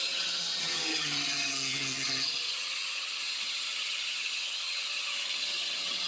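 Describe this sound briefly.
Electric angle grinder running continuously and grinding into wooden boat-frame timber. Its motor whine sags in pitch each time the disc is pressed into the wood and climbs back when it is eased off, several times over.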